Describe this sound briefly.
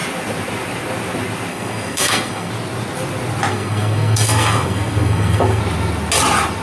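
A spatula stirring chopped snake gourd in a kadai, making about five short clatters and scrapes against the pan.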